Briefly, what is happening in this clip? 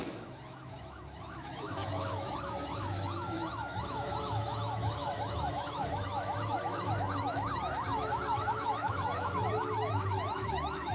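Emergency-vehicle siren.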